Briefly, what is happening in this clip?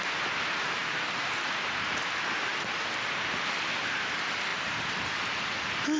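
Steady rushing hiss with no single clear source.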